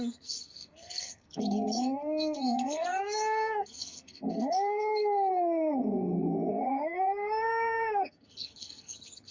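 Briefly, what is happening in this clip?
Domestic cat yowling: three drawn-out calls whose pitch rises and falls.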